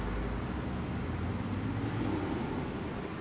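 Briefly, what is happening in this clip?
Road traffic passing through a multi-lane intersection.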